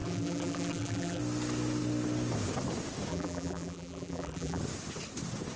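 Small boat's engine running at a steady high pitch, cutting out suddenly about two and a half seconds in. After that, rushing and splashing river water with scattered knocks and wind on the microphone.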